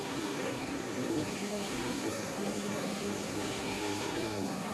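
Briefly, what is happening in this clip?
CNC pneumatic knife cutting machine running as it cuts a foam yoga mat.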